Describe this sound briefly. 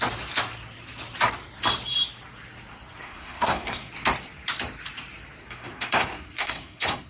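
Hand-lever french-fry cutter clacking again and again as raw potatoes are pushed through its blades into strips, with potatoes knocking as they are handled.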